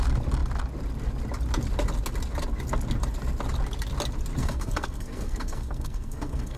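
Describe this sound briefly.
A 4x4 driving slowly over a rough dirt track, heard from inside.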